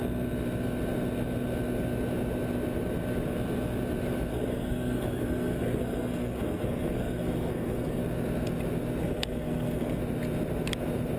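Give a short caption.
Can-Am 1000 XT ATV on snow tracks running at a steady cruise, its Rotax V-twin engine droning evenly over the noise of the tracks.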